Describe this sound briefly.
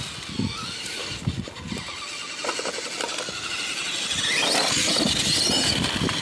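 Radio-controlled monster truck driving on asphalt.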